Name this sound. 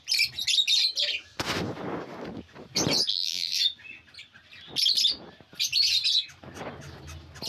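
lovebird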